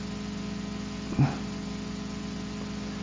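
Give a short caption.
Steady low electrical hum with faint background hiss during a pause in speech.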